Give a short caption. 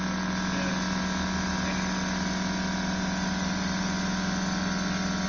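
Gravity-fed paint spray gun spraying: a steady hiss of atomizing air, over a steady machine hum with a held low tone.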